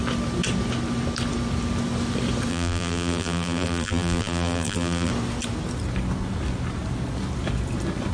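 People eating hot pot: chewing and biting, with a handful of sharp clicks of utensils and dishes, over a steady hum that stops about five and a half seconds in.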